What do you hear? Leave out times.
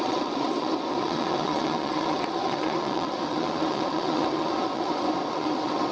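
Steady drone of a jet airliner in flight, heard inside the cabin: engine and airflow noise at a constant level, with no change in pitch.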